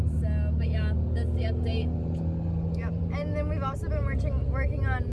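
Car engine and road noise heard from inside the cabin while driving: a steady low hum whose note changes about three and a half seconds in.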